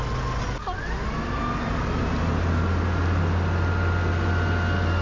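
Large diesel forklift's engine running under load as it lifts a shipping container: a steady low drone with a thin steady tone above it. The drone grows louder about one and a half seconds in.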